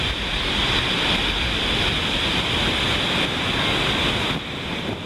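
Pacific Ocean surf breaking and washing up the beach, with strong wind buffeting the microphone in a heavy low rumble that eases slightly near the end.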